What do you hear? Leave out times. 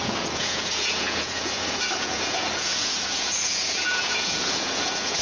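Running machinery of an LPG gas-cylinder production line.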